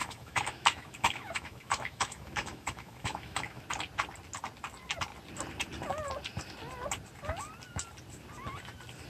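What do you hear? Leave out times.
Mother poodle lapping milk from a bowl.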